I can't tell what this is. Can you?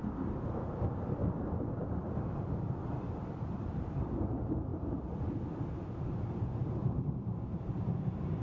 Soundscapes > Urban
Thunder on a rainy afternoon, outer town
Thunder recorded in Piacenza, Italy during a rainy afternoon in late spring 2025. Recorded with a cheap Sony ICD-UX300 audio recorder as a test.
thunder, italy, storm, piacenza, rainstorm, rain, pioggia, lightning, field-recording, tuono, weather, italia